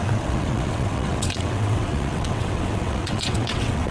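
A few short, light metallic clicks as valve bridges are lifted off a Volvo D13's valve train and set aside, once about one and a half seconds in and a quick cluster near the end, over a steady low hum.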